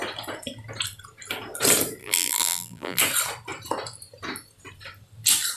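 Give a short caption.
Eating a bowl of iced fruit dessert with a metal spoon: irregular clinks and scrapes of the spoon against the bowl, with slurping of the liquid and chewing.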